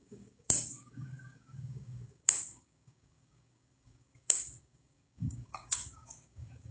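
Steel cuticle nipper snipping at the edge of a toenail: three sharp clicks about two seconds apart, then a quicker run of clicks near the end.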